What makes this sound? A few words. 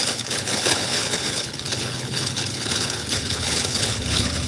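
plastic packaging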